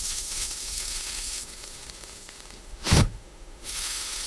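Hands pressing into a giant fluffy shaving-foam slime with a thin dried crust on top: quiet crackling crunch as the crust and trapped air bubbles give way, in two spells. A short louder thump comes a little after two and a half seconds in.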